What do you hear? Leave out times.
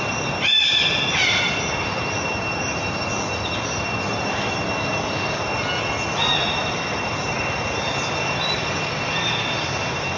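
An animal calling outdoors.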